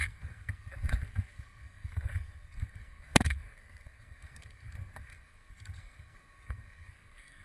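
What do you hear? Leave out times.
Close-up climbing noise from a tree climber on spikes on a poplar trunk: irregular low bumps and rubbing of rope, gear and clothing against the bark.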